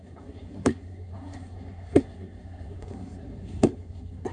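Machete hacking into a young green coconut to split it open: three sharp chops about a second and a half apart, with a lighter one near the end.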